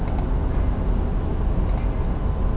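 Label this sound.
computer mouse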